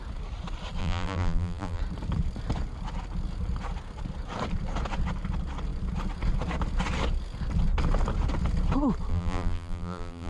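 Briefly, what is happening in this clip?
Yeti SB6 mountain bike riding down a dirt singletrack: wind buffeting the camera microphone with a heavy low rumble, tyres on dirt, and the chain and frame rattling and knocking over bumps.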